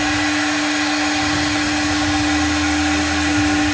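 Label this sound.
CNC router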